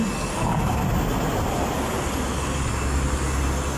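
Low, steady rumble of a car engine running, growing a little stronger in the second half.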